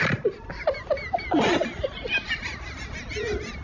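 People laughing in short, choppy bursts.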